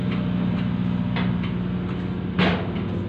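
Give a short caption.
Ship's engine-room machinery running: a steady drone with several low, even hum tones.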